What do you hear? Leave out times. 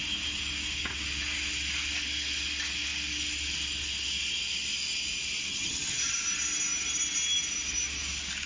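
HC3300 PC2S CNC beam saw running: a steady machine drone with a low hum and a hiss, and a few faint clicks.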